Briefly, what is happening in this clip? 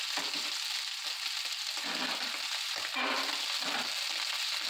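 Sliced Italian sausage sizzling steadily in a hot steel wok over a gas burner, a wooden spoon stirring and scraping the pieces around the pan.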